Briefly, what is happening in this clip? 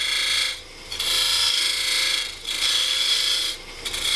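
A wood lathe spins a maple burl box blank while a hollowing tool cuts inside it. The cutting noise comes in several passes, each broken by a brief pause, over the lathe's low hum.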